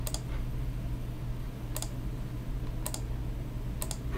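Four faint, sharp clicks at uneven intervals, over a low steady hum.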